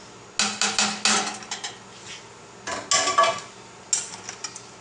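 Metal slotted spoon knocking and scraping against a glass casserole dish while spreading a ground beef mixture: a quick run of sharp clinks about half a second in, another cluster around three seconds, and a single clink near four seconds.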